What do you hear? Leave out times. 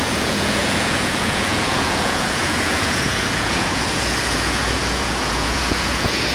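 Steady road-traffic noise with a vehicle passing.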